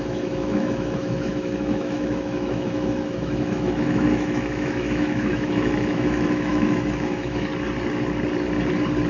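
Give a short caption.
Saltwater reef aquarium's pumps and powerheads running, a steady hum over the sound of circulating water.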